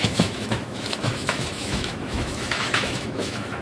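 Footsteps in slide sandals on a tile floor: a run of soft, irregular taps and shuffles, with a sharper tap near the end.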